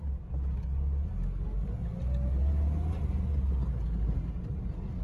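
Lada Niva driving along a rough dirt field track, heard from inside the cabin: a steady low engine and road rumble, with the engine note rising about one and a half seconds in.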